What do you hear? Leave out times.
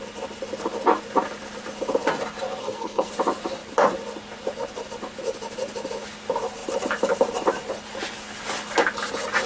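Hands handling and rubbing down a steel Millers Falls No. 772 bit brace on a wooden bench. Light scratching and rubbing goes on throughout, broken by a few sharp metal clicks.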